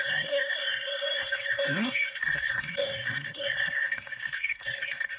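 Bells on riding horses jingling without a break as they walk, a steady ringing mixed with quick metallic clinks, with brief snatches of a man's voice.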